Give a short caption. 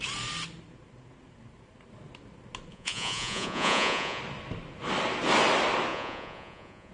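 Cordless screwdriver running in three short bursts, backing screws out of an angle grinder's plastic rear housing. The last burst winds down as the trigger is let go. A few light clicks of parts being handled come in between.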